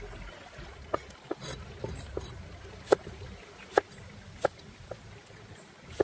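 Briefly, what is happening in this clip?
Water trickling faintly, with scattered sharp clicks and knocks at irregular intervals; the clicks are the loudest sounds.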